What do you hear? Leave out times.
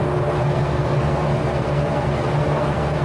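Single-speed Packard 99319 1/5 hp electric motor running at 1050 rpm, spinning a LAU 20-inch four-blade 27° pitch propeller. It makes a steady low hum with a faint higher tone over the rush of air from the blades, unchanging throughout.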